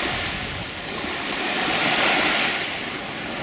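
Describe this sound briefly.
Small Indian Ocean waves washing onto a sandy beach.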